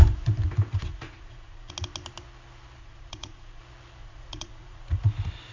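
Computer keyboard keystrokes and clicks: a quick run of key presses at the start, then scattered single clicks and small clusters of clicks, over a faint steady low hum.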